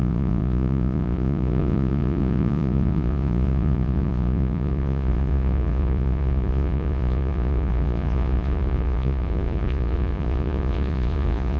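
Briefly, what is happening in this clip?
Rushing wind and road noise on the microphone of a camera riding on a moving bicycle, with street traffic alongside.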